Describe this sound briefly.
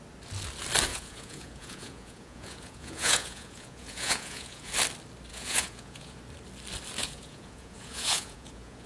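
Plastic cling wrap crinkling in short, irregular crackles as it is spread and pressed down over a tray of shaped bread dough.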